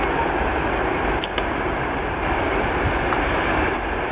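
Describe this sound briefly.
TEP70 diesel locomotive's V16 diesel engine running steadily as it approaches, hauling a passenger train, with a low hum under the engine noise.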